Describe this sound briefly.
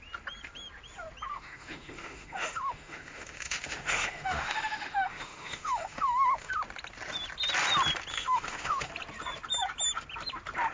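Turkey poults peeping and a turkey hen clucking as the brood feeds on grain: many short, high calls come one after another, with a few sharp knocks.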